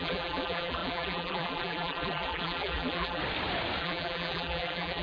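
Creek water running steadily over rocks, an even rushing.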